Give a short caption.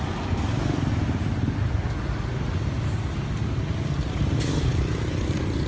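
Busy road traffic.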